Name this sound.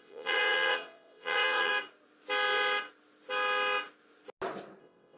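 car alarm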